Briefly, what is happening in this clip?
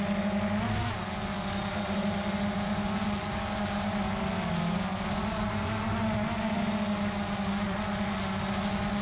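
DJI Phantom 2 quadcopter's motors and propellers running, heard close up through its own mounted camera: a loud, steady buzz whose pitch wavers up and down as the throttle shifts.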